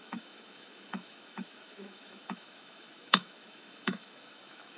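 Computer mouse clicking: about seven short, sharp clicks at uneven intervals, the loudest a little over three seconds in, over a faint steady hiss.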